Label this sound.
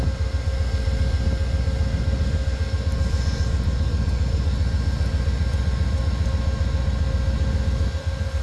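diesel locomotive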